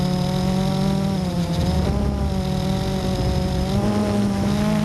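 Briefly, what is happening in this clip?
Electric motors and propellers of an FPV drone heard from its onboard camera.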